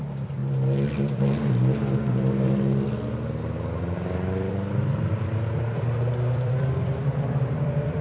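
Rally car engines at full throttle on a gravel stage, pitch rising and falling as the cars accelerate and shift.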